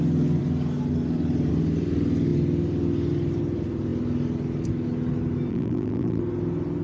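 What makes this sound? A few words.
vehicle engine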